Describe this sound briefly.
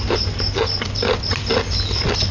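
Close-up chewing and crunching of crisp raw vegetables.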